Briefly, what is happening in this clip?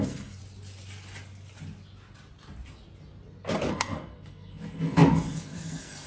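A few knocks and clatters.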